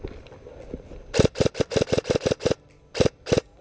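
An airsoft electric rifle, a G&G Predator M4, firing close to the microphone: a quick string of about nine shots, then two more after a short pause.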